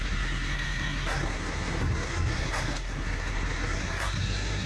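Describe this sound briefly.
Four-stroke dirt bike engine running steadily.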